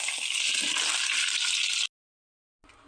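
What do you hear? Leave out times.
Sliced raw jackfruit tipped from a bowl into a wok of hot oil, the pieces sliding in and the oil sizzling. After a short silence, water is poured from a steel vessel into the wok, a steady splashing gush over the jackfruit.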